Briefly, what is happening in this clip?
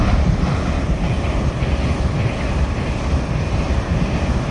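LNER Azuma high-speed train passing at speed along the platform.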